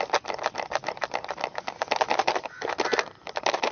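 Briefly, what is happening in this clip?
Plastic pencil box shaken in the hands.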